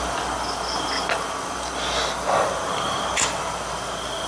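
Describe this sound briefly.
Insects, crickets among them, chirping and trilling faintly in the background.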